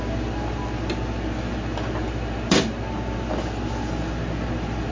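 A single sharp knock about two and a half seconds in, over a steady low hum, as fabric is handled at a sewing machine.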